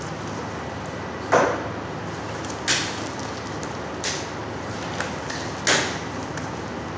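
Butcher's twine being pulled taut around a raw rolled leg of lamb as it is tied into a roast: four sharp swishes about a second and a half apart, the first and last loudest, over a steady hiss.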